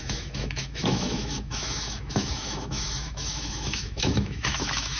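Stacked sheets of copy paper rustling and sliding as they are folded and pressed flat by hand, with a louder scrape about four seconds in.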